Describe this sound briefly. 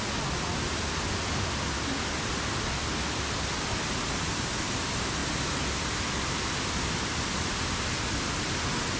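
Fukuroda Falls, a large waterfall partly frozen over, with water still pouring down its rock face: a steady, unbroken rushing.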